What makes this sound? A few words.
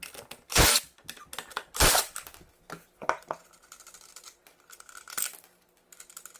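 metal clinks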